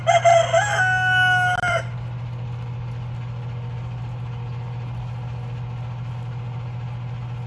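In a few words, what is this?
rooster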